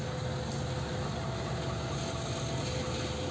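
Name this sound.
crossing signal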